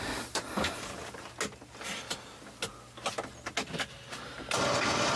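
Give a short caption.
Electric winch on a Polaris UTV winding in its cable under load as it lifts a rooftop tent's lid. A few light clicks come first.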